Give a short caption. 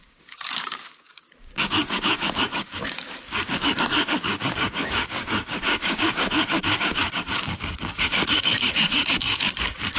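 Hand saw cutting through a dry branch in two long runs of quick, even strokes with a pause between, the blade ringing on each stroke.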